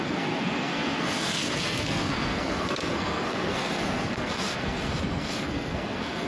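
Outdoor rushing noise from wind on the microphone, with rubbing and rustling and one sharp click about two and a half seconds in.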